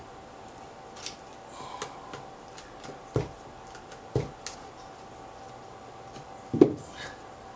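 LCD backlight panel being handled and shifted on a work mat: scattered light clicks and taps of its plastic sheet and metal-edged frame, with the loudest knock about six and a half seconds in.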